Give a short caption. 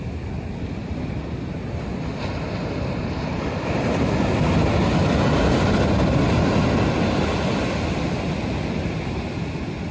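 Sea waves breaking and washing up a sandy beach.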